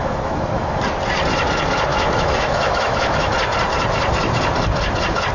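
Bullit Bluroc motorcycle engine idling, with a steady rhythmic ticking of about six or seven beats a second setting in about a second in.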